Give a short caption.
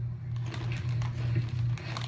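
Plastic snack bag crinkling and rustling in hand.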